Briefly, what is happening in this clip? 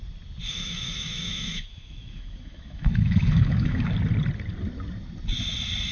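Scuba diver breathing through an open-circuit regulator underwater, four slow breaths.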